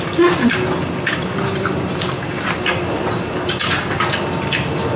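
Eating by hand: shrimp shells being peeled and picked apart over a plastic table cover, giving scattered wet clicks and crackles.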